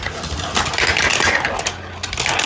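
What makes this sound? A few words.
marble run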